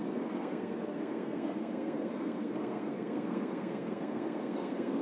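Steady low rumble of a vehicle travelling across a steel truss suspension bridge, an even noise with no separate knocks or changes.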